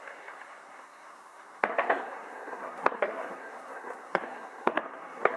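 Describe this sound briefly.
Fireworks going off: a rapid, irregular series of sharp bangs and cracks over a continuous crackle.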